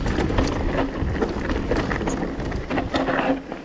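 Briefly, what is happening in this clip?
Mountain bike riding down a dirt trail: wind rushing over the microphone with tyre noise.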